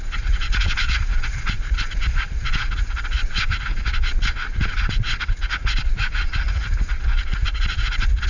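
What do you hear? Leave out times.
Mountain bike riding down a dirt forest trail: tyres rolling over dirt, roots and leaves, the bike rattling and knocking over bumps.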